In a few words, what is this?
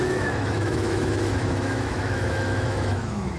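wheel loader engine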